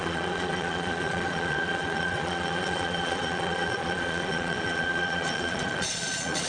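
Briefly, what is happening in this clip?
Freight train led by a high-hood EMD GP38-2 locomotive rolling at speed.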